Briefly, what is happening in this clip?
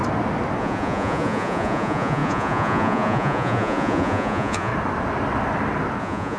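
Steady outdoor background noise with a low rumble, like distant traffic.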